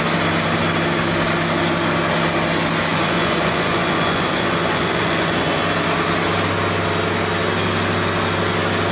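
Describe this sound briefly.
Wood-Mizer LT70 sawmill's engine running steadily at a constant speed, with a loud even hum and hiss that does not change.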